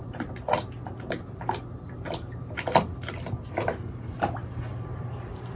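Irregular short clicks and soft knocks, roughly two a second, over a steady low hum.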